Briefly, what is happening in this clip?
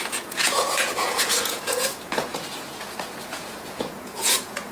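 Irregular light metallic clinks, taps and rustling as a folding titanium camping wood stove and its parts are handled and packed into their bag, coming in clusters with quieter gaps between.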